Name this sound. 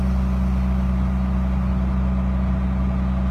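truck engine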